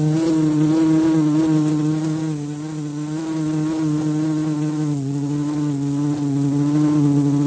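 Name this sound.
fly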